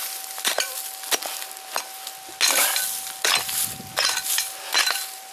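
Prospecting pick chopping into hard, dry dirt, about ten strikes at a steady pace, with scrapes of soil between them. A faint steady tone runs underneath.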